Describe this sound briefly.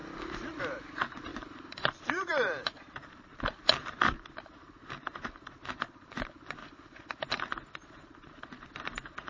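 Dirt bike engine running steadily at low revs while riding a forest trail, with frequent sharp knocks and clatter from the bike over the ground. A few short rising-and-falling pitched sounds stand out.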